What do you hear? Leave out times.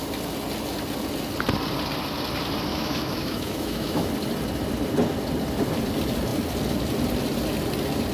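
Heavy rain falling on and around a stopped R32 subway car, a steady rushing downpour with a few faint clicks.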